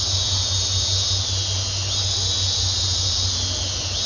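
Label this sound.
insects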